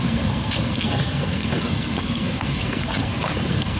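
Outdoor ambience: a steady low rumble with scattered short, high chirps and clicks, the sharpest a little under two and a half seconds in.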